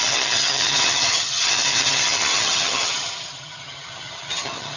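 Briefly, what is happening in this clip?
Angle grinder with a cut-off disc cutting steel, the steady cutting noise breaking off briefly a few times.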